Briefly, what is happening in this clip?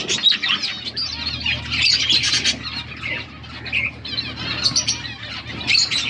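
A flock of budgerigars chirping and chattering nonstop, many short calls overlapping with sharp squawks among them.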